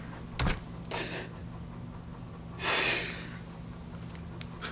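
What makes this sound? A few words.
door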